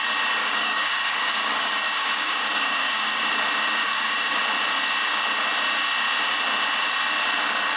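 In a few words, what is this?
milling machine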